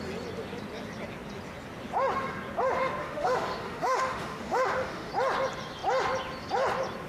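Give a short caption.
A police working dog barking.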